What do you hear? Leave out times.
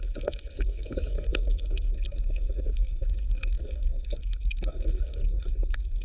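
Water bubbling and gurgling, full of small irregular pops, over a steady low hum.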